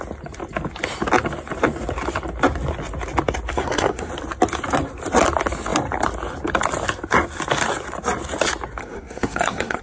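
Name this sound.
food pouch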